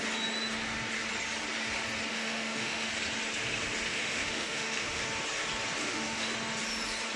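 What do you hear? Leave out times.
High-speed hydraulic cardboard baler running: a steady mechanical hiss over a constant low hum.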